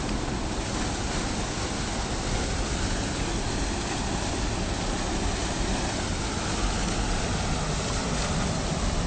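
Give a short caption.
Steady rush of a small waterfall pouring into a river pool, with the current churning below it.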